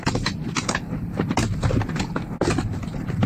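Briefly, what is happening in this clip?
Irregular clicks, clacks and knocks as a plastic engine cover and parts under a car's hood are handled and pried at, over a steady low hum.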